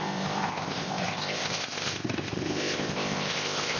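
Helicopter rotor and turbine noise from a helicopter flying low: a steady hum at first, then a rapid rotor chop from about one and a half seconds in.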